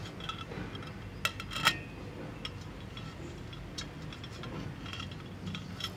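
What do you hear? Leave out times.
Metal clicks and clinks of a small portable LPG gas cylinder's screw-on burner head being taken off and fitted onto a replacement cylinder, the old one having run empty.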